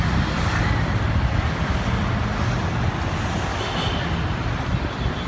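Steady road traffic noise: an even rumble of passing cars with no single event standing out.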